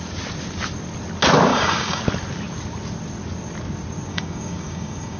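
Steady high-pitched drone of insects, with one sudden loud hit about a second in that dies away within about half a second.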